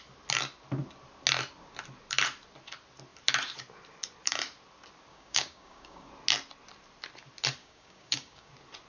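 A dust absorber sticker dabbed onto a phone's glass screen and pulled away again and again, a short sharp sound about once a second, lifting dust off the screen before a protector is fitted.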